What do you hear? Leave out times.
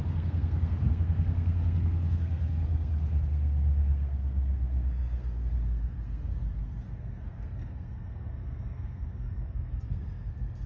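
A train going by: a steady low rumble with a few steady whining tones, one of which slides lower in pitch as it passes.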